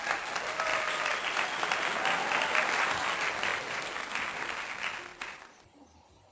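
Applause, many hands clapping, starting abruptly and stopping about five and a half seconds in; after it only a faint low rumble remains.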